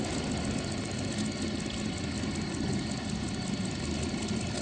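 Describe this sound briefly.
Boat engine idling steadily with a low, even hum.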